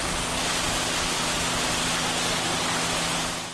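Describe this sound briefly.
Small boat's outboard motor running at a steady speed, with water rushing and wind noise while under way; two louder stretches around a quieter middle.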